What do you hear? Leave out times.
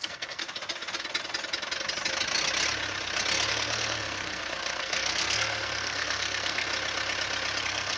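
Ursus C-355M's swapped-in four-cylinder Zetor 7211 diesel engine being started.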